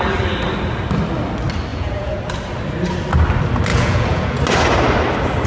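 Badminton racket hitting a shuttlecock in a large echoing gym hall: scattered faint sharp hits, then one loud crisp hit a little before the end, over a murmur of voices.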